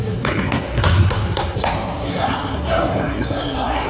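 Basketball bouncing on a hardwood gym floor, about six bounces in quick, uneven succession in the first two seconds, with talking voices in the gym around it.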